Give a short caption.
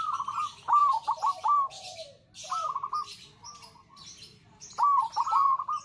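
Zebra dove (perkutut) cooing.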